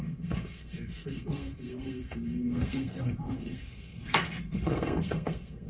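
Rubbing and handling noises as a phone tripod is adjusted and set in place, with one sharp click about four seconds in.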